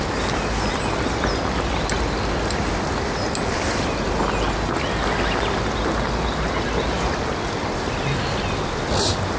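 Steady rushing outdoor background noise with a few faint ticks, and a short, louder rush near the end.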